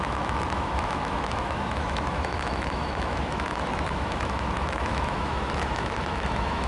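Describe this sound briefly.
Diesel-electric freight locomotive approaching, a steady low rumble under an even hiss with frequent faint crackles.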